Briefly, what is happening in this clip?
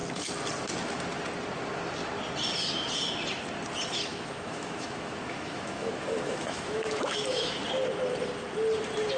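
A pigeon cooing.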